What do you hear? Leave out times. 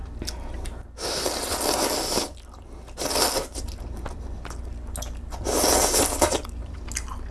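Close-miked eating of spicy instant ramen with soft tofu.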